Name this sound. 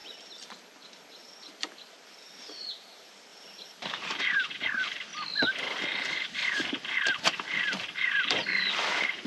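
animal calls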